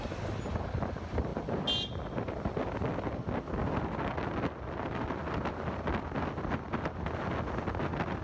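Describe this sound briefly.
Wind buffeting the microphone over the rolling rumble of skateboard wheels running fast downhill on asphalt.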